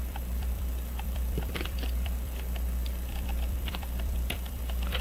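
Small clicks and taps of steel pliers and fingers handling a brass verge fusee pocket watch movement while working at its stuck pins, with one sharper click about four seconds in.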